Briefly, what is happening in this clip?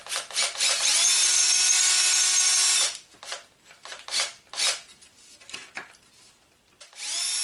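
Cordless drill boring a hole through two stacked wooden boards.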